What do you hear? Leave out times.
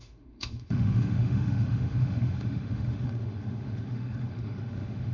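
A few soft plastic-bag crinkles and clicks.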